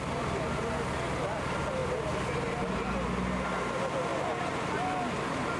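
Noise at a fire scene: a heavy vehicle's engine running under a loud, steady rushing hiss, with distant voices shouting.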